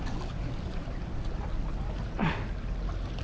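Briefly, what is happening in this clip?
Steady low wind rumble on the microphone with water washing against the jetty rocks, and three short squeaks falling in pitch.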